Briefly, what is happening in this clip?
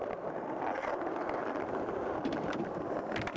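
Skateboard wheels rolling steadily over hard plaza paving, with a few sharp clacks of boards popping and landing.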